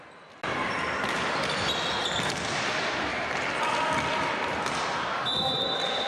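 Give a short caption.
Indoor hockey game in an echoing sports hall: voices calling out over repeated knocks of sticks on the ball.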